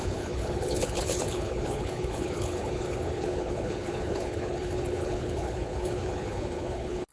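Water running from a kitchen tap while raw chicken wings are rinsed in a plastic bowl of water, a steady rush that cuts off suddenly near the end.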